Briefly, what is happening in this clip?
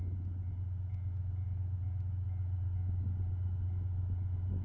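JR Freight DF200 diesel-electric locomotive pulling away with a train of empty tank wagons.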